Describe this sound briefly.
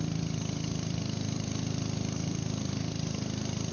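Small boat engine running steadily at speed, driving a narrow wooden longboat along a river.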